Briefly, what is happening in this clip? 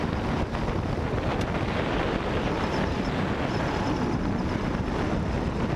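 Go-kart engine running at speed on track, heard from the kart under heavy wind noise on the microphone.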